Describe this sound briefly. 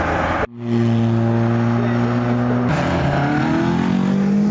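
Modified cars' engines revving and accelerating away one after another, pitch climbing as they pull through the gears, with several engines overlapping.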